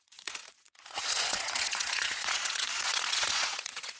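Dense rustling and crackling with many sharp clicks, starting about a second in and dying away near the end.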